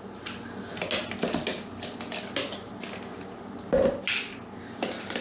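Metal spoon scraping and tapping against a stainless steel measuring cup as mayonnaise is scooped into it: scattered light clinks, with one sharper knock about four seconds in.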